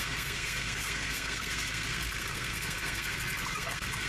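A hand trigger spray bottle squirting degreaser into a car intercooler's inlet in a run of short squirts, over a steady low mechanical hum.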